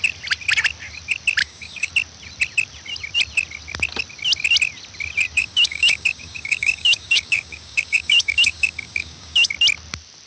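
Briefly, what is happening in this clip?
Female quail calling: a fast series of short, high calls, with sharp clicks among them.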